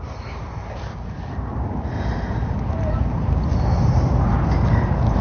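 Wind buffeting the microphone in open country: a low rushing rumble that builds steadily louder over the few seconds.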